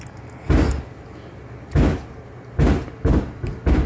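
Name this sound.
thump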